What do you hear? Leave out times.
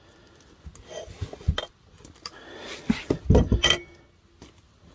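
Sealed Polaris 700 two-stroke crankcase being turned over and set down on a wooden bench: scattered knocks, scrapes and clinks of the metal case and its studs.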